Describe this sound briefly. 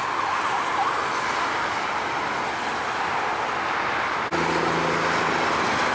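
Boeing 747 freighter's four jet engines running as the airliner rolls out and taxis after landing, a steady loud whine and rush.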